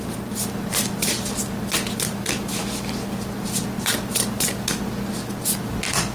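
Tarot cards being handled: a dozen or so sharp, irregularly spaced snaps and flicks of card stock.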